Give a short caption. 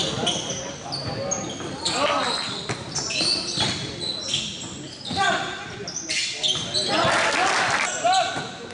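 Basketball game play in a large reverberant sports hall: a ball repeatedly bouncing on the court floor amid sharp knocks, with players and spectators calling out in short shouts.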